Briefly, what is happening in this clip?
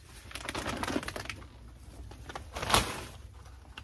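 Plastic compost bag rustling and crinkling as it is handled, with compost being tipped into a small plastic tub.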